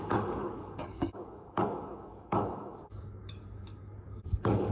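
Sharp metallic knocks and clinks with a short ring, about four loud ones spaced a second or so apart, as metal wheel-hub and brake parts are handled and knocked back into place.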